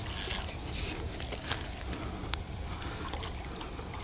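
Spinning reel cranked in a short buzzy burst about half a second in, reeling in a trout that has taken a spoon lure. Faint scattered clicks follow.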